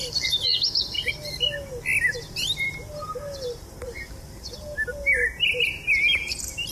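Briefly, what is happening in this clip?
Birds chirping and calling.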